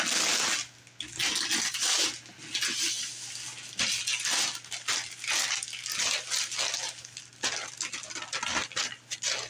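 Clear plastic wrap crinkling as it is pulled off a rolled diamond painting canvas, and the stiff canvas rustling as it is handled. The sound comes in short, irregular bursts, loudest in the first second and again about two seconds in.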